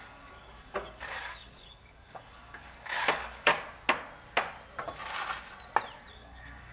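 Long-handled shovel scraping over concrete and through mortar in several short scrapes, mixed with a run of sharp knocks and clicks, about one every half second in the middle of the stretch.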